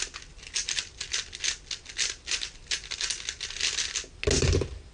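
Rapid clicking and clacking of a GAN356 Air Ultimate speedcube's plastic layers being turned fast through a 4.44-second solve. About four and a half seconds in, a single loud thump sounds as the solved cube is set down on the laptop and the timer is stopped.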